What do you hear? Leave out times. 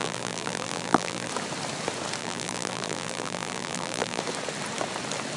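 Rain falling steadily.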